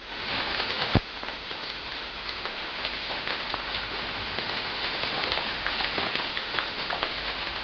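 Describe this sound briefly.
Water sounds from a salmon river.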